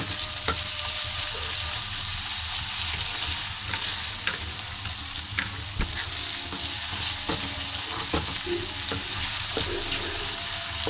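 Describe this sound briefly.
Chopped onion, tomato and green chillies sizzling steadily in hot oil in a kadai, with a wooden spatula stirring and scraping and scattered light clicks against the pan.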